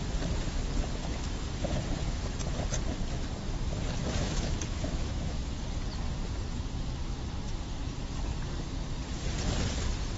Soundscapes > Nature
Reed & Moped
unedited, reed, wind, raw, field-recording